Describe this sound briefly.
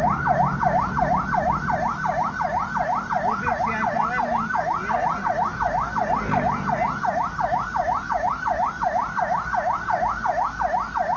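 Ambulance siren in a fast yelp.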